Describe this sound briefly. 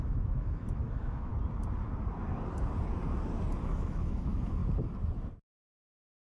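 Steady wind rumble on the microphone of a camera mounted on a moving road bike, mixed with road and car traffic noise.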